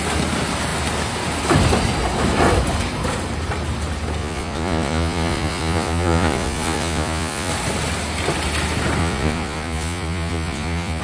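Demolition excavators at work: diesel engines running under a steady clatter and crunch of breaking concrete and steel debris, with louder crashes about one to two and a half seconds in.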